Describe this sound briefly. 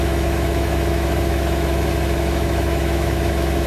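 AEG Lavamat L6FB67490 front-loading washing machine spinning at 1400 rpm, its inverter motor and drum running at a constant speed. It makes a steady low hum with a few even higher tones over it, neither rising nor falling.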